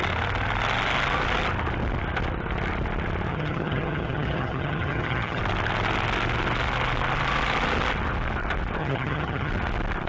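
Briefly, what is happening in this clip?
Motorcycle engine running in traffic, heard from the rider's seat, with wind noise on the microphone.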